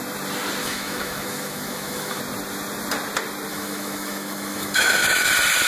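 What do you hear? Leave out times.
Blow moulding machine running with a steady hum.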